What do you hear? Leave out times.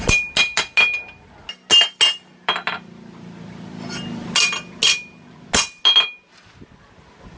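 Hand hammer striking a golok blade of car leaf-spring steel on a steel anvil: about twenty irregular blows in short groups, each with a bright metallic ring.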